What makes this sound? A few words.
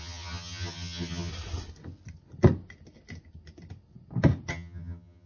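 water tap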